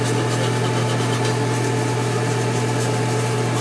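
A steady low mechanical hum with a constant buzzing pitch starts suddenly and holds unchanged.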